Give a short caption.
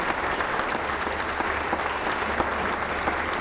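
Congregation applauding.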